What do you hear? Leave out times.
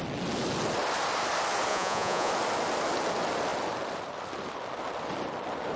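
Air rushing over a skydiver's camera microphone during a parachute descent under an open canopy.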